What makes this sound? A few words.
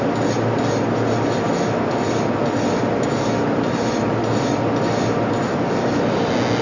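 wire brush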